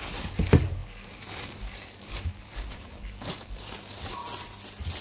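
Thin plastic bag crinkling and rustling in irregular crackles as it is handled and pulled off a sneaker, with a thump about half a second in.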